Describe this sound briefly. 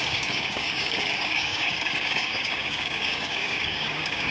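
Steady rushing noise of a bicycle ride: wind over the microphone and bicycle tyres rolling on asphalt, with a few faint clicks.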